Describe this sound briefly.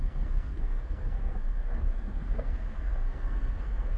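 Chevy Silverado 4x4 driving over a rough dirt road, heard from inside the cab: a steady low rumble of engine and tyres.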